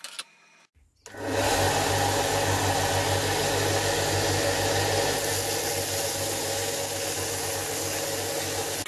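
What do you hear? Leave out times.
Plastic spring clamps being unclipped one after another, a run of sharp clicks and clacks.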